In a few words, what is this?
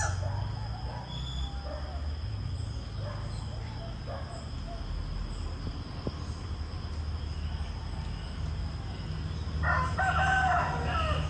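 rooster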